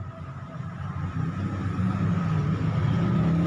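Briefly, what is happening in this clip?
Motor vehicle engine running nearby.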